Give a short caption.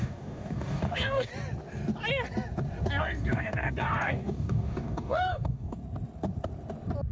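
Skateboard wheels rumbling over pavement on a fast ride.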